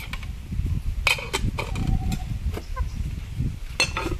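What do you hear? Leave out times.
Metal lids clinking and clanking against cooking pots as they are lifted and set down, a handful of sharp clinks over a low rumble.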